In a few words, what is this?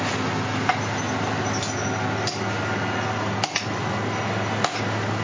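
hammer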